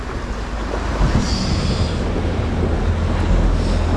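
A boat engine running with a steady low hum that grows stronger about three seconds in, with wind blowing across the microphone.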